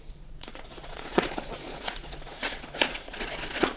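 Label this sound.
packaging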